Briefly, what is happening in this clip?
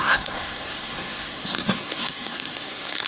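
Repeated knocks and bumps of a canoe and its gear being handled on the water.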